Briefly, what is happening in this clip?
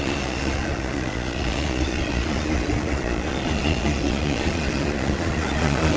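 Freight train cars rolling past close by: a steady rumble of steel wheels on rail, with repeated clacking as the wheels cross rail joints.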